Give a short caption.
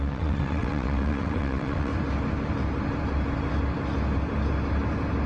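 Onboard sound of a 2002 Gillig Advantage transit bus under way: its Cummins ISC diesel engine and Voith 864.3E automatic transmission running with a steady, loud, low drone.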